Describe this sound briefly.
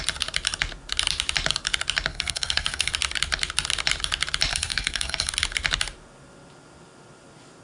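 Fast typing on a YC66 mechanical keyboard fitted with stock Cotton Candy light tactile switches and Artifact Noir keycaps.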